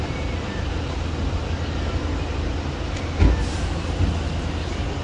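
Street traffic noise: a steady low rumble from the vehicles below, with a short knock about three seconds in as the filming phone is moved.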